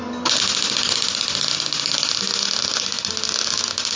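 MIG welder arc crackling and sputtering in a rapid, harsh stream on a steel antler, starting abruptly about half a second in. The voltage is turned down and the wire speed is at full, so the wire spatters and bounces off instead of running a smooth bead: a deliberately cold, stubbing weld used to raise knobby dots.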